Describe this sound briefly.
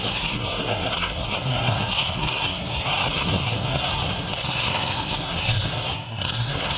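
Demolition derby cars' engines running and revving while their tyres spin and skid on pavement.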